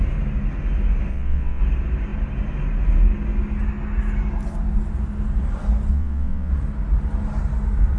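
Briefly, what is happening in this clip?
A car cruising at highway speed, heard from inside: a steady low engine and road rumble with a constant hum, and a few light knocks.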